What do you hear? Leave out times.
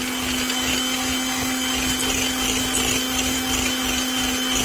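Electric hand mixer switched on and running at a steady speed, its beaters whisking egg whites for meringue.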